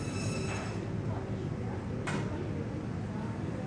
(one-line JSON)
{"title": "Baltijaam meat market sounds 2, Tallinn", "date": "2011-04-19 14:30:00", "description": "sounds of the Baltijaam meat market", "latitude": "59.44", "longitude": "24.73", "altitude": "18", "timezone": "Europe/Tallinn"}